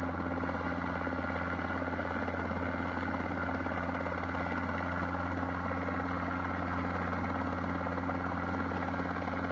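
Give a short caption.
Light helicopter hovering low overhead with its rotor beating and engine running steadily.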